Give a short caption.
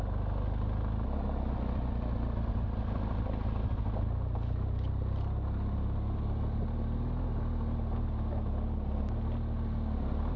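BMW R1200 GS Adventure's boxer-twin engine running steadily as the motorcycle rides along a gravel dirt road, with heavy low rumble and road noise.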